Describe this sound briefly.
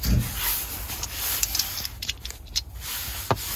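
Scattered clicks and knocks of a black steel MOLLE shelf and its star-shaped knobs being handled and hand-tightened against a metal MOLLE panel, a few of the knocks louder than the rest, over a low steady hum.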